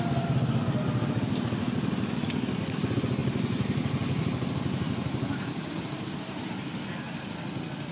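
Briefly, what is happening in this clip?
A motor vehicle engine running steadily, its pitch rising and falling a little.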